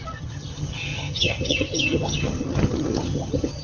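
Domestic pigeons cooing in a loft, low rolling coos coming in two spells. About one and a half seconds in, a bird gives a quick run of four or five short high chirps.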